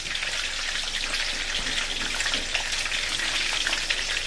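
Pork knuckles deep-frying in a pan of hot oil: a steady sizzle and crackle as the skin, nearly cooked, turns crisp.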